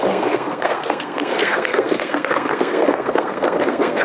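Plastic clicking and scraping in quick succession as a GoPro Volta battery grip is handled and worked out of its moulded carrying case.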